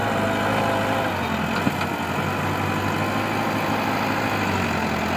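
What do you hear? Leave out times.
Massey Ferguson 385 tractor's diesel engine running under load, its pitch rising and falling as the front loader scoops and lifts soil.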